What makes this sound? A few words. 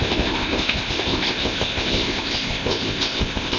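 freight train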